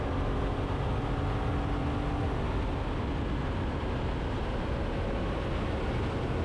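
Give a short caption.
Yamaha MT-07's parallel-twin engine pulling steadily in sixth gear as the bike gains speed from about 70 to 80 mph, under a heavy rush of wind noise.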